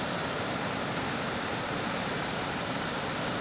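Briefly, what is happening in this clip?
River water pouring over a long, low overflow dam, a loud steady rush of falling water.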